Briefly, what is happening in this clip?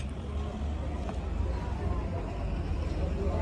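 Busy city street ambience.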